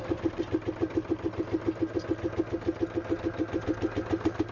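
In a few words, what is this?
tractor engine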